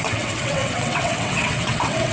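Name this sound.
spoon on jar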